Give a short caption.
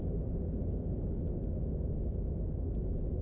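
Steady low rumble of a car's tyres and engine at expressway cruising speed, heard from inside the cabin.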